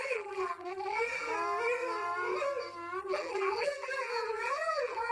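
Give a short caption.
Alaskan malamute howling: one long, continuous howl that wavers up and down in pitch.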